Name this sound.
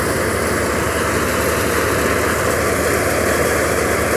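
thresher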